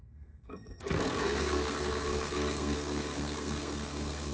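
Cordless electric ratchet running for about three and a half seconds as it backs out a 10 mm bolt, starting about half a second in and winding down near the end, followed by a couple of sharp clicks.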